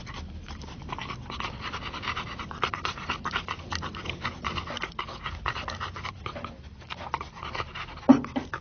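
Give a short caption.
A dog panting while it chews and smacks on a piece of bread, with many sharp chewing clicks.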